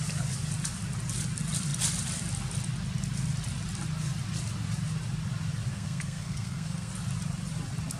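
Steady low rumble with a faint hiss over it and a few small clicks here and there.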